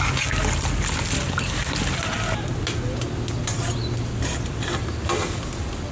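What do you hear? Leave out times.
Metal tongs clicking and knocking against a wok while green onions are blanched in boiling water, over a steady low hiss of the boiling water. The knocks are scattered.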